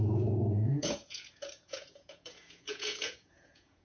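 A cat's low, steady growl for about the first second, then a string of small sharp clicks and clinks as a metal knob is fitted and screwed onto a wooden drawer front.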